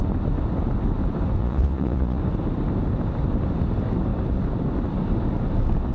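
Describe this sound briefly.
Car cabin noise while driving slowly: a steady low rumble of engine and tyres on the road, with a few light clicks or rattles here and there.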